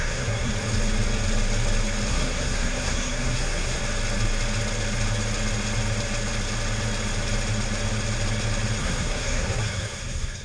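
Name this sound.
car engine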